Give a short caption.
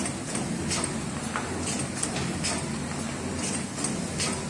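TL 930RD2 automatic paper-feed hot foil stamping machine running.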